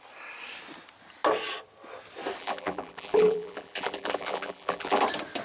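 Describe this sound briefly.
Handling noises from a hand in a shot-through truck door's wiring and plastic trim: scrapes, rustles and clicks.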